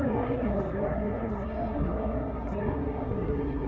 Taranto, Province of Taranto, Italy - Conversation on leaving and be elsewhere
Pink Floyd played back by a posh cafe' by the sea.
27 June 2012